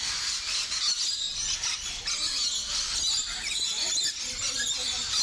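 A flock of rainbow lorikeets screeching and chattering without a break, a dense shrill din.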